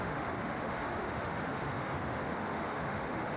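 Steady rushing of a strongly flowing river, an even hiss with no breaks.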